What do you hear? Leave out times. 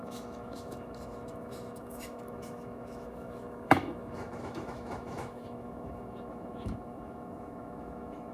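A steady low electrical hum, with faint clicks and rustles from a plastic fish-food container being handled.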